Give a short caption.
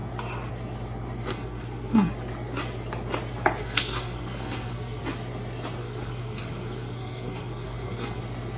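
Close-up eating sounds of a person chewing grilled squid and rice.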